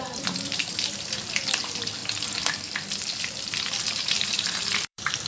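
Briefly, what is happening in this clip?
Samosas deep-frying in oil in a karahi on a low flame, with a continuous sizzle full of small crackles and pops.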